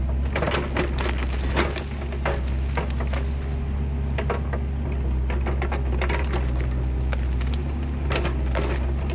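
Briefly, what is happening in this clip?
Kubota KX121-3 compact excavator's diesel engine running steadily, with repeated cracks and snaps of wood and roots breaking as it knocks the dirt off and pulls out a blown-down pine stump.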